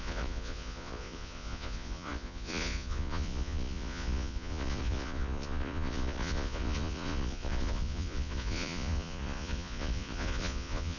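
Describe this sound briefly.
Bicycle ridden along a dirt trail: a steady rumble of wind on the microphone with continual rattling and clattering from the bike and tyres over the rough ground.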